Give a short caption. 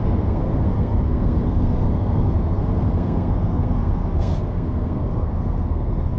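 Cabin noise of a Volkswagen Golf Mk7 1.6 TDI at highway speed: a steady low drone of engine and tyre-road rumble.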